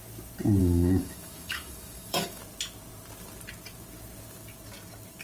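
Metal fork clicking and scraping against the nonstick air fryer basket while turning pieces of cooked chicken to check them, a few sharp taps with the loudest about two seconds in. A short hummed voice sound comes about half a second in.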